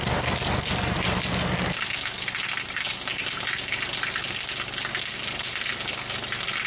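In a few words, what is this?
water stream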